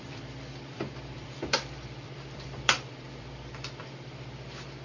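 Deli paper and a plastic bag being unwrapped and handled: a few separate sharp crinkles and clicks, the loudest about three seconds in, over a steady low hum.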